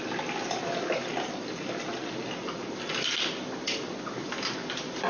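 Cocktail poured from a metal shaker through its strainer into a stemmed glass: a faint liquid trickle. A short clatter comes a little past the middle, and a sharp light knock with a brief ring near the end.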